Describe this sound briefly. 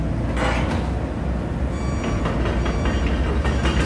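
Komatsu PC78US excavator's diesel engine running with a steady low drone.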